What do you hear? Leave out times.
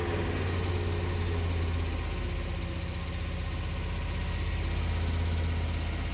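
Freshly rebuilt Chevrolet 350 small-block V8 running at a steady fast idle of about 2,000 rpm while it is broken in, heard from inside the cab.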